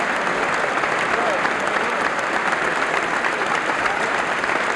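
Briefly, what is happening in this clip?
Sustained applause from a large crowd of standing legislators, steady throughout, with voices calling out over the clapping.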